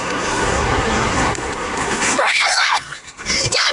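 Wind buffeting the microphone for the first couple of seconds, then high-pitched shrieks and yells with a wavering, rising-and-falling pitch, in several short bursts over the last second and a half.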